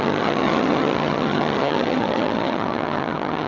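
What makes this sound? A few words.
jet airliner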